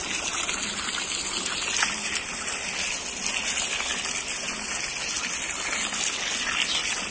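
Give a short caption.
Water from a garden hose pouring steadily into a steel basin full of apricots, splashing over the fruit as it is rinsed.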